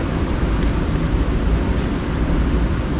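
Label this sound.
ambient rumble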